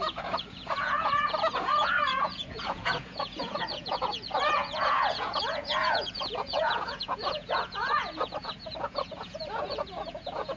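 Hens clucking, with a dense run of quick, high chick peeps through it.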